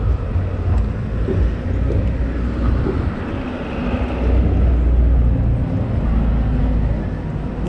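Motorcycle running on the road, a steady low rumble of engine and wind noise on the rider's microphone, cutting off just before the end.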